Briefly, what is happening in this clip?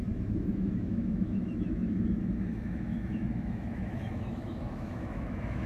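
Road traffic.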